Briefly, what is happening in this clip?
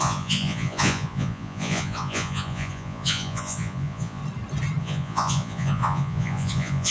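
Metal fork clicking and scraping against a ceramic bowl as the last noodles are picked out, in irregular light taps with a few longer scrapes, and chewing between them.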